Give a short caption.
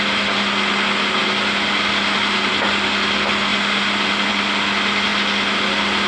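Steady electrical hum with background hiss, with faint light ticks scattered through it.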